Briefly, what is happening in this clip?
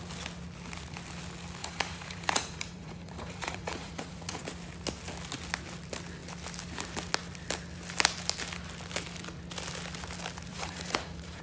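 Clear plastic wrapping crinkling and crackling as it is handled and pulled off a doll, with irregular sharp crackles throughout.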